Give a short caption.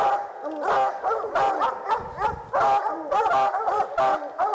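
A pack of bear hounds baying almost without pause at a treed black bear.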